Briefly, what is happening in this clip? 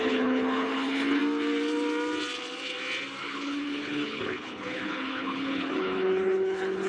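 Historic 1966–1985 Formula One cars at racing speed, their engines revving up through the gears with quick upshifts, several cars in turn.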